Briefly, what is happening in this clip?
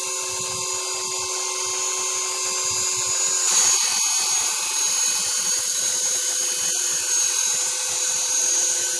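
Small radio-controlled helicopter flying: its motor and rotor give a steady high-pitched whine.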